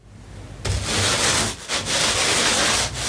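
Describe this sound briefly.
Thick epoxy floor paint pouring from a tin into a roller tray.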